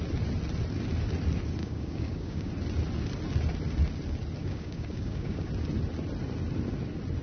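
Muddy floodwater rushing down a street, a loud, steady, low rush of water with a few brief swells.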